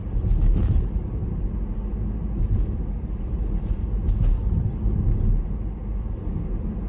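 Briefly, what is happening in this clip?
Car driving on city streets: a steady, low road and engine rumble, with a few brief, faint knocks scattered through it.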